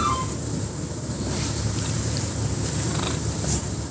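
A tabby cat purring steadily, a low continuous rumble, as it is petted under the chin.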